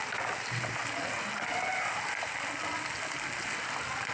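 Tomato-onion masala with peas sizzling in a nonstick frying pan: a low, steady hiss. A few light ticks of a stirring utensil against the pan, with a sharper tap near the end.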